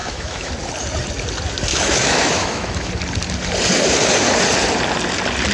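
Small Black Sea waves washing in over a pebble beach, the surf noise swelling about one and a half seconds in and again, louder, about three and a half seconds in.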